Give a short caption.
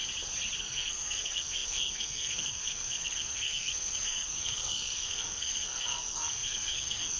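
A steady outdoor insect chorus of crickets chirring: one continuous high-pitched trill layered over a lower, rapidly pulsing one, unchanging throughout.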